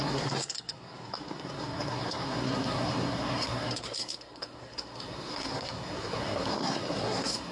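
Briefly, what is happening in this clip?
Fishing gear being rummaged through by hand in a bag, rustling, with scattered small clicks and knocks of plastic and metal items, over a steady background hiss.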